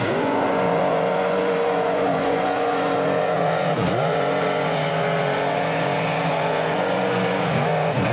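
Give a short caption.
Supercharged big-block V8 of a tractor-tire Chevy Colorado mud truck running at high revs, loud throughout.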